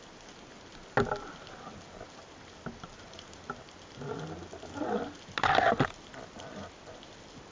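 Underwater knocks and scuffling as a speared grouper is handled on a wooden speargun: one sharp knock about half a second in, a patch of scraping and rubbing, then a quick cluster of knocks about five and a half seconds in.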